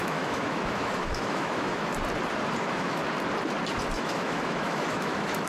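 Steady outdoor hiss that sounds like rain, with scattered small sharp clicks.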